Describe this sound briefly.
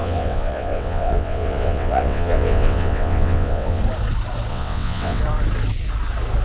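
Busy city street ambience: motor vehicles running close by, with a steady low engine rumble, and indistinct voices of passers-by.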